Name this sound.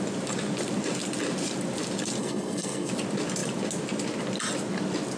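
clicks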